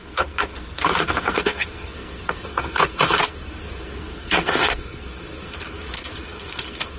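Thin clear plastic meat tray crackling and clicking as it is handled and opened, with tongs picking at the marinated bulgogi inside. A run of sharp clicks and crinkles in short clusters, loudest in the first half, thinning to a few faint clicks near the end.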